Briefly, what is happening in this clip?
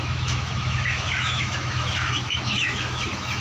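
A flock of young Vanashree chicks peeping and chirping in short, scattered calls over a steady low hum, with a few knocks from handling of a plastic feeder.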